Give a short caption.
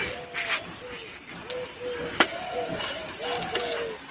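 Metal spatula knocking and scraping on a metal griddle as a paratha shallow-fries in oil. A few sharp knocks stand out.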